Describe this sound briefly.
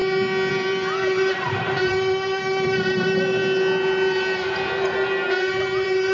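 A loud horn holds one steady note almost without pause, breaking off briefly a few times, over the sounds of a basketball game in a hall.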